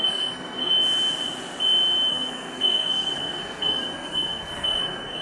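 Metro door-closing warning signal: a high, steady beep repeating about once a second, six times, over the hum of a train standing at the platform, as the doors close.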